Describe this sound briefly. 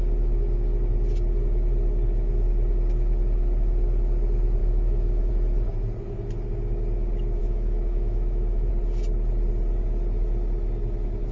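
Car engine idling while it warms up after a cold start, heard from inside the cabin as a steady low hum.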